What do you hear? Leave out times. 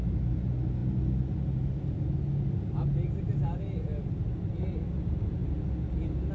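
A steady low mechanical drone with a constant hum in it.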